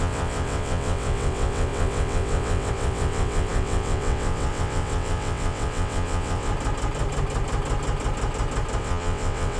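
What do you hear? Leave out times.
Kramer KL300 wheel loader's engine running near the camera at low revs, a rapid, even exhaust beat that swells slightly now and then as the loader manoeuvres.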